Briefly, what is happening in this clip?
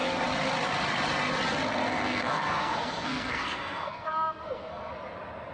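Racing cars going past close by on the circuit.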